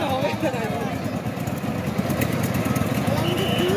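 Power tiller's single-cylinder diesel engine running with a rapid, rough low chugging, under crowd voices. A short high steady tone sounds near the end.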